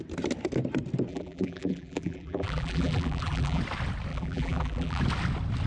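A bunker (menhaden) flopping on the plastic deck of a kayak: a quick, irregular run of slaps and knocks for about three seconds. It then gives way suddenly to a steady rush of wind on the microphone and water.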